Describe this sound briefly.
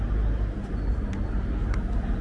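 Road traffic on a busy city street: a steady engine hum.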